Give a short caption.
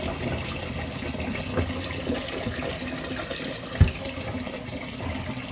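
Kitchen tap running into a stainless steel pot of washed rice in the sink, filling the pot with water.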